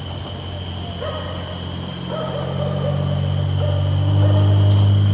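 Beagles baying in the distance while running a rabbit: a string of drawn-out calls about a second apart, over the steady chirring of crickets and other night insects. A low hum swells near the end.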